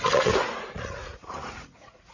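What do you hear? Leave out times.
Leopard roaring and growling.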